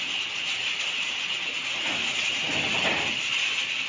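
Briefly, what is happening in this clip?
Steady mechanical clatter and hiss.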